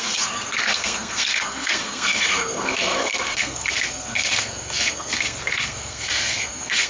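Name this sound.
scraping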